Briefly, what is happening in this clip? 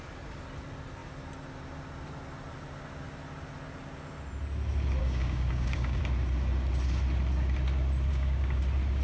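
Bus interior noise.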